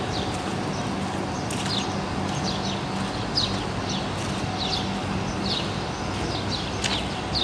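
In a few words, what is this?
footsteps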